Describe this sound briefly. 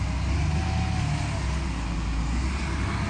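Heavy diesel engines of road-work machinery running.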